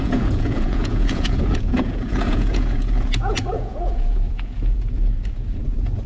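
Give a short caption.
Steady wind rumble on an action-camera microphone during a mountain-bike ride on a dirt and gravel trail. Tyres crunch over the ground, and the bike rattles and knocks sharply and often over the rough surface.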